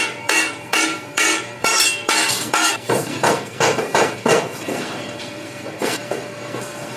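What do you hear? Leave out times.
Hammer blows at a cobbler's bench, struck on a boot fitted on a metal last.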